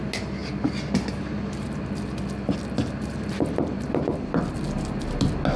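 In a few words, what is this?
knife chopping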